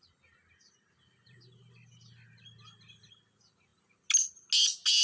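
Male black francolin calling: a quick run of loud, harsh notes beginning about four seconds in. Before it there are only faint distant chirps and a weak low drone.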